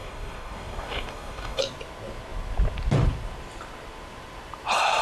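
A man gulping down a drink from a plastic cup, then a sharp thunk about three seconds in as the cup is set down on the table, and a short loud breathy exhale of relief near the end.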